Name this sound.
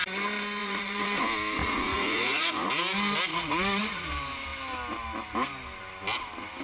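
dirt bike engine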